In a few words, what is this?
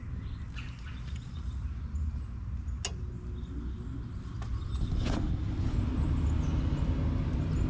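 blower motor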